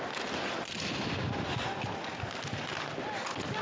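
Ice hockey arena ambience: a steady crowd hum broken by sharp clacks of sticks and puck and the scrape of skates on the ice, the loudest clack a little under a second in.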